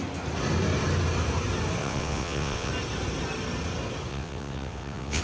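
Radiator Springs Racers ride vehicle rolling along its track: a steady rumble that swells about half a second in, with a sharp knock near the end.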